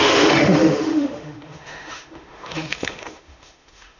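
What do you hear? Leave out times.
Stick vacuum cleaner running on a wooden floor.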